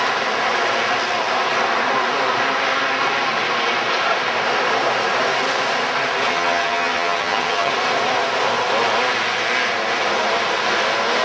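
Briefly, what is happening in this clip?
Steady din of outlaw dirt kart engines running at low, even speed under a caution, with no revving, in a large indoor arena.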